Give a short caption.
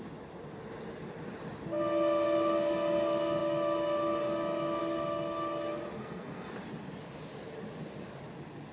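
Hyundai Rotem HRCS2 electric trainset running past with a continuous rumble of wheels on rail.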